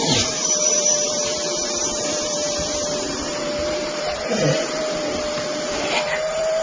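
Vacuum cleaner running with its hose nozzle in a St Bernard puppy's mouth, a steady whine with a hiss of rushing air. The pitch shifts briefly a few times as her lips and jowls are sucked into the pipe and the airflow is choked.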